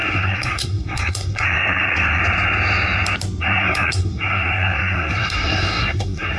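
Receiver hiss from a Xiegu X6100 HF transceiver's speaker, held to the narrow voice passband of its SSB filter. It drops out briefly with a click about five times as the operator jumps between bands.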